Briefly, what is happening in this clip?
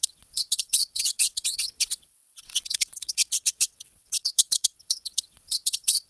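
A mouse squeaking.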